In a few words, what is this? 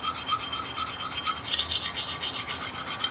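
sharpening stone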